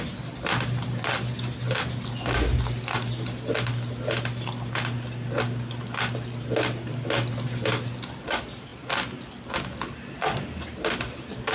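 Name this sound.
chewing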